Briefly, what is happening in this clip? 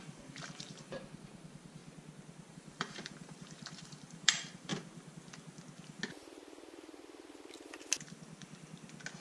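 A spoon stirring potato soup in a slow cooker's crock: soft wet stirring with several sharp clinks of the spoon against the crock.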